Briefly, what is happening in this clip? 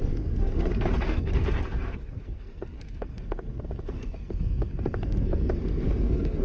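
Mountain bike riding fast down a dirt trail, heard from a helmet camera: wind buffeting the microphone, tyres rolling over dirt and loose stones, and the chain and bike parts rattling over bumps.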